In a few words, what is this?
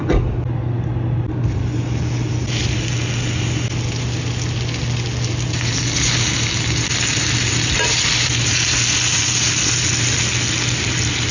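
frying pan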